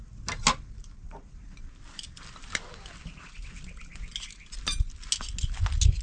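Scattered light clinks and knocks of utensils against dishes, over a low rumble.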